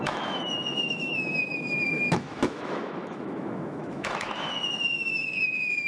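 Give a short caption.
Fireworks display: a rapid, irregular series of sharp bangs from bursting shells over a steady crackling rumble.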